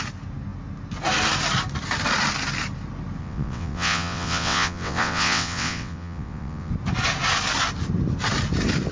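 A shovel scraping snow out of the steel bucket of a Case wheel loader in about six separate strokes, each a rough scrape. Under them the loader's diesel engine idles with a steady low rumble.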